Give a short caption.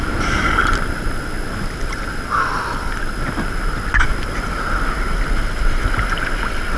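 Small lake waves lapping and splashing against a camera sitting at the water's surface, with several sharp slaps of water striking it.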